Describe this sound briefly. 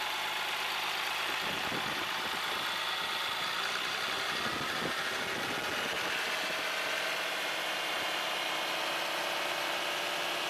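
Caterpillar C7 diesel engine idling steadily, heard close up in the open engine bay.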